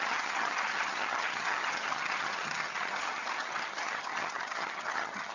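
Audience applauding: many hands clapping together in a dense, steady patter, easing slightly near the end.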